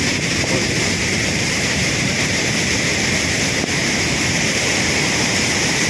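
Steady noise of wind on the microphone and sea surf, an even rush with no distinct events.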